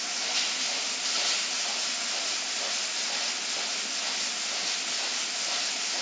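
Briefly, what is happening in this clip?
BOPP adhesive tape jumbo roll slitting machine running: a loud, steady hiss of the tape film unwinding, being slit and rewound onto cores.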